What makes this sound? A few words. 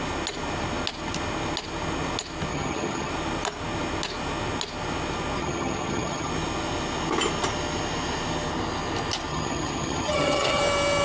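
machine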